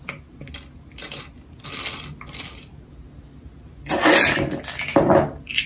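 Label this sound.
coffee making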